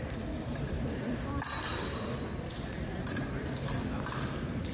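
Épée blades clashing during a fencing bout: a few short, sharp metallic clinks, one about one and a half seconds in and a cluster between three and four and a half seconds in, over the steady hum of a large hall.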